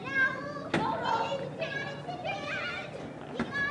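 Several distant voices calling and shouting across a soccer field, too far off to make out words. Two sharp knocks cut through, one about a second in and one near the end.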